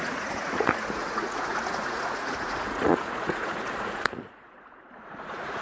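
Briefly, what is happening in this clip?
Manitou River's shallow rapids rushing steadily over rocks.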